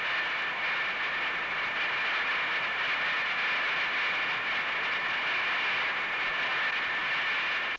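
Avro ejector wind tunnel running: a steady airflow rush with a high whine in it. It starts abruptly and cuts off abruptly near the end.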